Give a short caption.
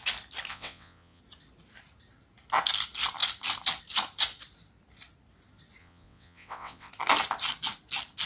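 Craft knife blade scraping and shaving the edges of holes in a 3D-printed plastic plate, trimming them: four spells of quick scraping strokes with short pauses between.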